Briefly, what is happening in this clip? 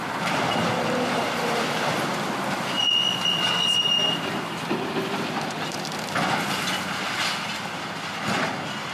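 Caterpillar excavator with a claw bucket demolishing a building.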